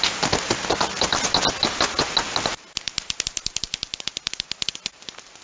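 Bat echolocation calls played back through a bat detector as a fast train of dry clicks. About two and a half seconds in it changes to a quicker, quieter click train, the call of a second bat species, which fades out before the end.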